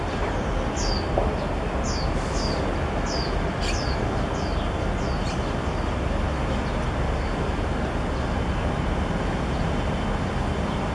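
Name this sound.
container ship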